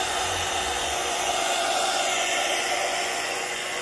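Heat gun blowing steadily over freshly poured clear resin, run to bring up and pop air bubbles before it cures.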